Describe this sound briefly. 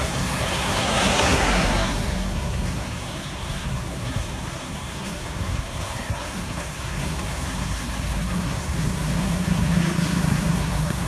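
Rainwater floodwater rushing.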